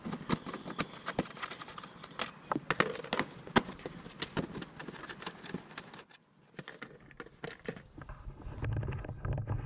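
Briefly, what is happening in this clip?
Irregular clicks, taps and light rattles of hand work on a car's rear tail-light housing: the plastic trunk liner being pulled back and a 10 mm socket wrench on the light's nuts.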